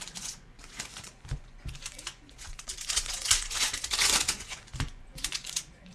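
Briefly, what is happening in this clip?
Foil wrappers of Panini Prizm Fast Break basketball card packs crinkling as the packs are torn open, with quick clicks and flicks of the cards being shuffled through by hand.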